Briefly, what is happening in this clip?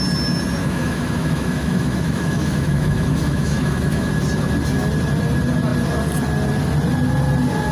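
Cabin noise of a Volgabus 5270G2 city bus under way: a steady low rumble from its Yuchai natural-gas engine and drivetrain with road noise, under a constant thin high whine.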